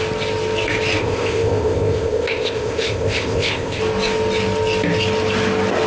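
Knife cutting through a sheet of semolina dough and meeting the stone counter beneath, a few faint scrapes and ticks, over a steady low hum.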